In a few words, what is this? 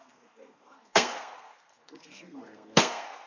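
pistol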